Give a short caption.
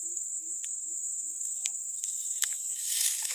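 Footsteps crackling through dry grass and brush against a steady high insect drone.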